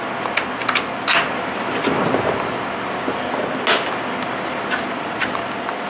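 Scattered light clicks and knocks of a laptop and its plastic cooling-pad stand being handled and tilted, with two sharper clicks a little past one second and near four seconds and a soft rustle around two seconds.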